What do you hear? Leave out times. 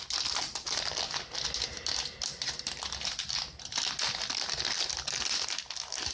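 Thin polyethylene accessory bags crinkling and rustling in the hands as they are sorted and unwrapped.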